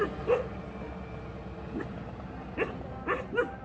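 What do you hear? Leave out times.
A dog barking: about eight short barks, unevenly spaced.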